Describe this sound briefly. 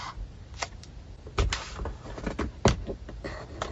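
Paper stationery and its packaging handled close to the microphone: sticker sheets, cards and sticker flakes rustling, rubbing and tapping.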